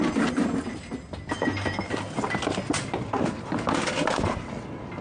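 Irregular clanks and knocks as a metal gate is grabbed and rattled, followed by hurried footsteps on a paved path.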